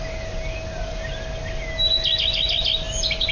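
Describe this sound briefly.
Nature ambience of birdsong.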